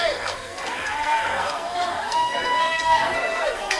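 Several people calling out in long, drawn-out hollers and whoops that overlap, their pitch arching up and down; the longest call is held steady for about a second and a half near the middle.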